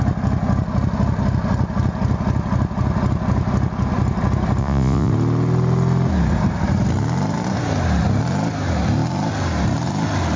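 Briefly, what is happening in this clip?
Zündapp K800 boxer-four motorcycle engine idling with an even beat.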